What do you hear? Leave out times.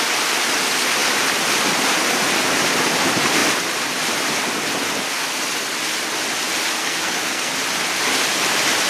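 Wind rushing over the microphone and water swishing past the hull of a moving catamaran cruise boat.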